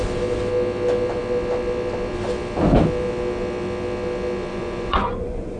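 A faint steady hum, then a single sharp click of a round wall-mounted rocker light switch being flipped off about five seconds in, after which the background hiss drops away.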